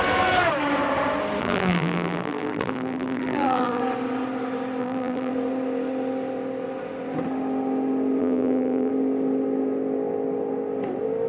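Two racing cars passing at speed, one of them a Ligier JS P4 sports prototype with its Ford 3.7-litre V6; the engine pitch drops sharply as each goes by, about a half and three seconds in. After that comes a steady high engine note as they run on down the straight.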